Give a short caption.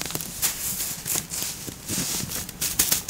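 Dry grass thatch being handled and bound onto a bamboo pole with cord, making faint, irregular rustles and crackles.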